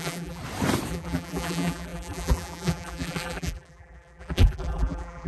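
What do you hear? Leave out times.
Nylon straps, buckles and fabric rustling and clicking as a tent bag and foam sleeping pad are strapped onto a backpack.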